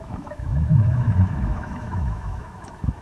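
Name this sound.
scuba bubbles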